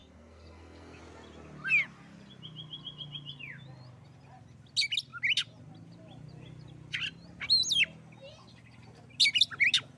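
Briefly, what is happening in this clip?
Male oriental magpie-robin (kacer) singing.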